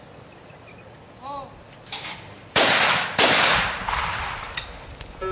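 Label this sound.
shotgun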